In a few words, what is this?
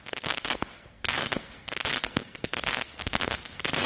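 fireworks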